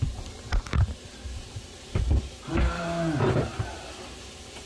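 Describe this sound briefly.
Arborio rice and mushrooms sizzling in butter in an Instant Pot's stainless steel inner pot on the sauté setting, stirred and scraped with a wooden spoon.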